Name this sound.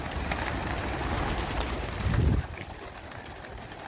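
pigeon flock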